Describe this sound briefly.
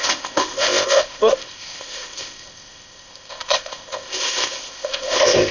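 A bamboo stalk being sawn.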